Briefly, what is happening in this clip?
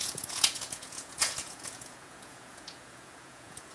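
Foil trading-card pack wrapper crinkling and tearing as it is slit open and the cards are pulled out, in short irregular rustles.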